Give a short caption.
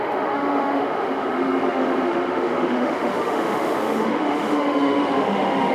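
Seibu 6000 series stainless-steel electric train running through an underground station without stopping. The rumble of its wheels on the rails builds as it approaches and passes at speed.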